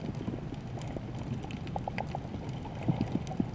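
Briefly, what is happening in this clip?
Underwater reef ambience just below the surface: a steady muffled rush of water, dotted with scattered sharp clicks and crackles.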